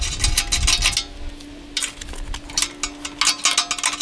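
Quick runs of metallic ticks and clicks from a breaker bar and spark-plug socket being turned to unscrew the spark plug from a Honda GX390 engine. There is a run in the first second and a denser one from about three and a half seconds in, over a faint steady hum.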